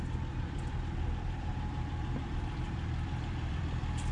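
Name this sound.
track loader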